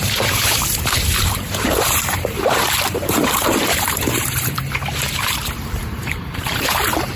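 Footsteps on waterlogged, muddy ground and wet grass, an uneven run of soft squishing steps with some brushing through dead grass.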